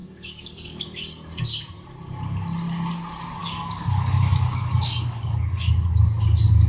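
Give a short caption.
Small birds chirping over and over.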